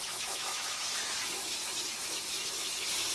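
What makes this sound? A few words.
rushing noise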